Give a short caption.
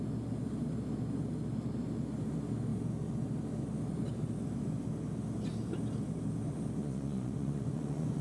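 Cabin noise of a De Havilland Canada Dash 8 turboprop airliner on final descent: a steady drone of engines and propellers.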